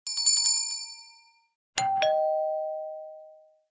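A bell rung rapidly, a quick run of bright metallic strikes that fades out within about a second and a half. Then a two-note ding-dong chime like a doorbell, the second note lower, ringing on for a couple of seconds as it dies away.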